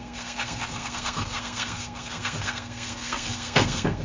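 Charcoal rubbed across drawing paper in many quick, repeated shading strokes, a dry scratchy rubbing. A brief thump near the end.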